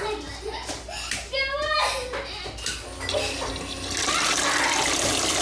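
Water from a battery-powered turbo transfer pump gushing out of its hose into an empty plastic bucket, starting suddenly about three and a half seconds in and running steadily and loudly. A low hum, the pump's motor, begins a moment before the water arrives.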